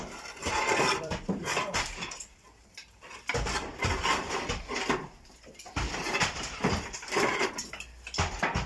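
Roof tiles clinking and clattering as they are lifted and handled on the roof, with knocks against the wooden battens, in irregular bursts.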